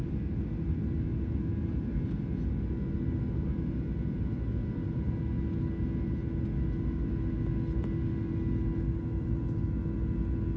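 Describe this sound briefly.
Jet airliner's engines running at steady high thrust with a constant whine over a heavy rumble from the wheels on the runway, heard from inside the cabin during the takeoff roll.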